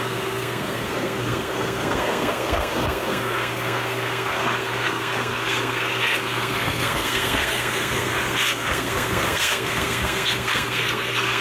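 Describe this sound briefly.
Pet-grooming blow dryer running steadily.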